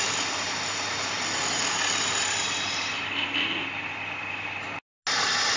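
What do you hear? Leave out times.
Wood lathe running with a turning tool cutting the spinning wood: a steady motor hum under a shifting scraping hiss.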